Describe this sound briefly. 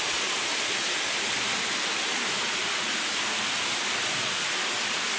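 Steady rush of water from a small waterfall inside the cave, an even hiss-like noise with no change in level.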